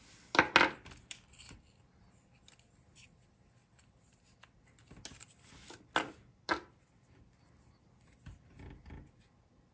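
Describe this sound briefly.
Toy packaging handled and torn open by hand.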